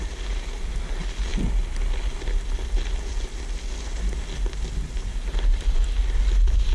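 Bicycle being ridden through snow, with wind rumbling steadily on the microphone over a haze of riding noise. A sharp knock comes near the end.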